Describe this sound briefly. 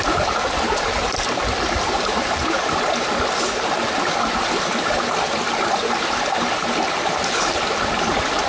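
Shallow stream babbling steadily over rocks.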